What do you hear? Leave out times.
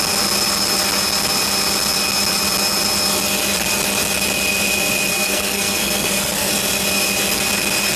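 Helicopter in cruise flight, heard from inside the cabin: steady engine and rotor noise with a low hum and a high-pitched whine that hold steady.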